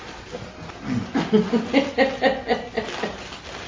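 A person chuckling softly: a run of short laughs starting about a second in and lasting about two seconds.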